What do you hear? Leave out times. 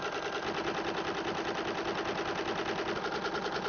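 Multi-needle embroidery machine stitching into a hooped sweatshirt.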